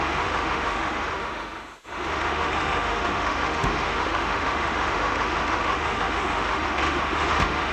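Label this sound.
tractor engine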